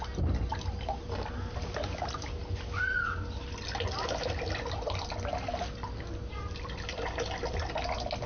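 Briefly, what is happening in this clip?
Water trickling and dripping into a metal pot.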